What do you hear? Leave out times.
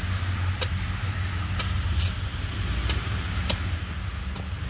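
Sharp knocks of a knife blade striking a green coconut, about eight irregular blows.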